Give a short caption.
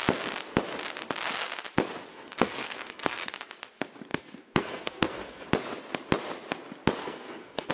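A 200-shot, 30 mm (1.2-inch) compound fireworks cake firing.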